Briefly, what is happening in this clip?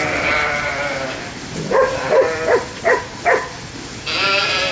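A pen of young lambs bleating over and over, many wavering calls overlapping one another.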